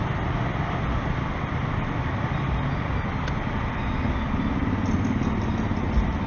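Street traffic at an intersection: a car and a motorcycle passing, with a steady low rumble of engines and tyres.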